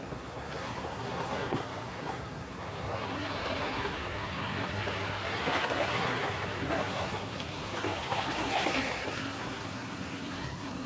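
Calm sea water washing gently on the shore, a steady wash that swells louder twice, about five and a half and eight and a half seconds in.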